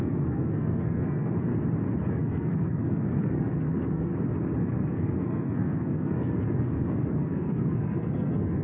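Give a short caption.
Steady cabin noise of an airliner cruising at altitude: an even, deep rush of jet engines and airflow over the fuselage, unchanging throughout.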